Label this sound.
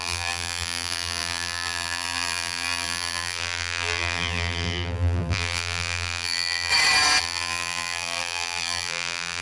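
angle grinder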